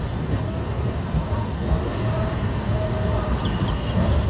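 Steady low rumble of a passenger train's coaches running slowly along a station platform, heard from the doorway of one of the moving coaches.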